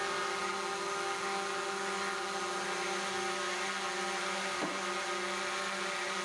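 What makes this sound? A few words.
microwave oven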